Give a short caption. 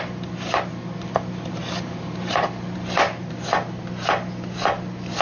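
Kitchen knife chopping cucumber on a plastic cutting board.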